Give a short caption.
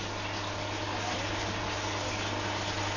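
Aquarium filter pump running with a steady low hum, over the continuous rush of water circulating in the tank.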